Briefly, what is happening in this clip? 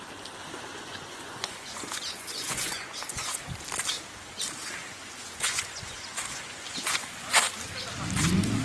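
Shallow stream rushing and babbling over stones and small rapids, a steady, even water sound.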